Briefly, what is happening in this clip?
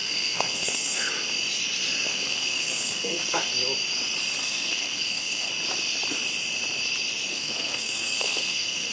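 Night insect chorus: crickets trilling steadily at several pitches.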